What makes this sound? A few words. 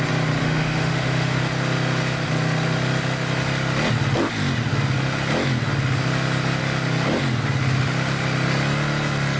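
dirt bike engine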